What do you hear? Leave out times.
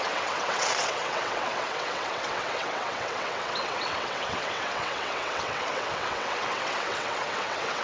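River water flowing and rippling, a steady rush of running water.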